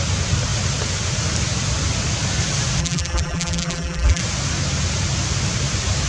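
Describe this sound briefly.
Steady outdoor background noise: an even hiss over a low, fluttering rumble, with no monkey calls.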